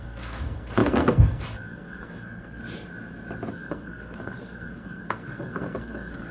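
Plates and serving utensils clattering and knocking as food is dished up, then quieter clinks of tableware during eating, with a faint steady high-pitched tone under them from about one and a half seconds in.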